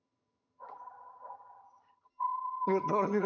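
Film trailer soundtrack: a steady high beep starts sharply about halfway through, then a loud cry with a wavering pitch takes over for the last second.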